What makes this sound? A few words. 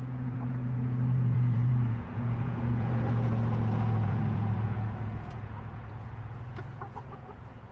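chicken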